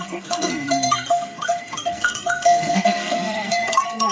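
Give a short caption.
A flock of sheep and goats bleating, with small bells on the animals clinking in quick, uneven strokes.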